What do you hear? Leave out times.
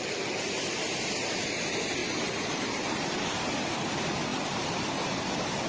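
Rain-swollen river in flood, fast water rushing with a steady, even noise.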